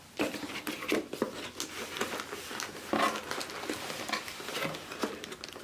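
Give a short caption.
Hands handling a cardboard product box, folding back its flaps and working at the inner tray.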